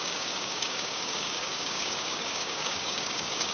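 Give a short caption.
A steady, even hiss like light rain.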